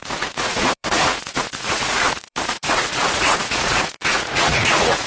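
Applause from a small group, loud and close to the microphones, with a few brief dropouts where the sound cuts out.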